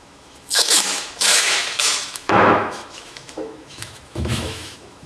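Masking tape being handled on a wooden workbench: a run of about five sharp, crackling rips and knocks, the loudest about one to two seconds in.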